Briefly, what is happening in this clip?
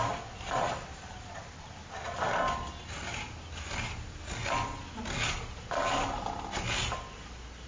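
Coconut being grated by hand against the raised grater rim of a stainless steel plate.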